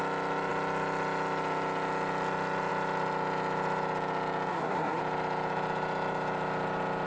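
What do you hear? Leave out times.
Detroit Diesel 6-71 two-stroke inline-six in a Ford L9000 truck, running steadily under way, heard from inside the cab.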